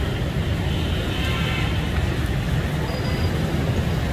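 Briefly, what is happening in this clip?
Steady low rumble of busy street traffic, with faint voices in the background.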